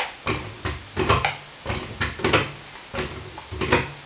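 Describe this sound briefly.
Rapid, irregular clicking and knocking over a low rumble as a worn sneaker is ground and torn against a small wheel of a shoe-destroying rig.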